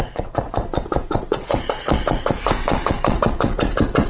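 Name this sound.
knife chopping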